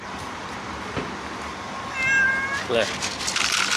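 A kitten meowing once, a high call held steady for about half a second, a little past halfway through.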